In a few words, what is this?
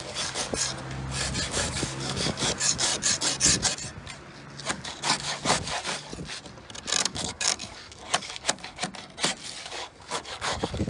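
ice scraper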